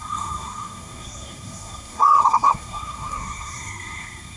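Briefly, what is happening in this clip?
Zebra dove calling.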